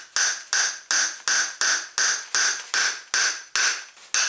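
Hammer striking a chisel against a plaster wall, chipping old plaster off the brick beneath. The blows come steadily at about three a second and quicken near the end, each with a short metallic ring.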